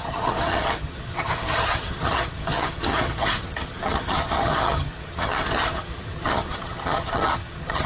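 Paintbrush loaded with paint being worked over a canvas in short strokes, about two a second with brief pauses between them.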